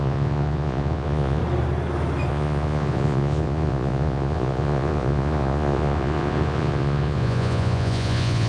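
Amtrak passenger train pulling out: bilevel coaches rolling past close by, with the steady low drone of the EMD F59PHI diesel locomotive pushing from the rear. Near the end the locomotive draws alongside and the hiss of the passing train brightens.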